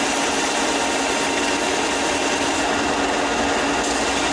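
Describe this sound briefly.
WEN 4-by-36-inch belt and 6-inch disc sander running steadily, its motor humming under the hiss of the moving belt, while a small piece of wood is held against the belt.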